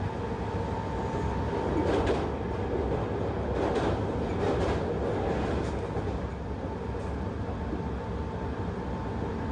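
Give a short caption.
Hankyu 8000-series electric train with Toshiba GTO-inverter drive, heard on board while running: a steady whine over the rumble of the wheels, with a few short bursts of wheel clatter over rail joints.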